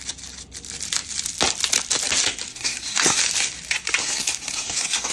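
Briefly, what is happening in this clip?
Plastic bubble wrap crinkling and crackling irregularly as a small wrapped package is handled and cut open with scissors.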